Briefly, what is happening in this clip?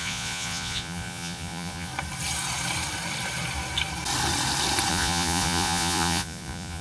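Vegetable fritter batter deep-frying in hot oil in a pot, sizzling steadily.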